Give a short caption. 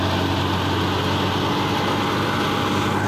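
Tractor-driven wheat thresher running steadily under load, powered by the NH Dabung tractor: a constant low engine hum under the steady mechanical noise of the threshing drum and blower.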